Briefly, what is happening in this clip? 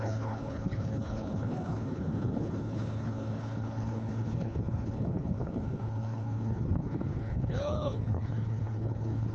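Motorboat engine running steadily at cruising speed, with water rushing past the open wooden hull.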